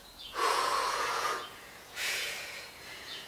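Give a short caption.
A woman breathing hard with exertion while lifting dumbbells.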